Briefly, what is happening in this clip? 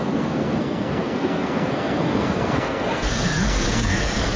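Whitewater rapids rushing around a canoe, with wind buffeting the action camera's microphone.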